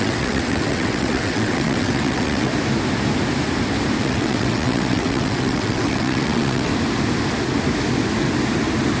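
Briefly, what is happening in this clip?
River cascade's whitewater crashing over rocks close by: a loud, steady, deep rush of water.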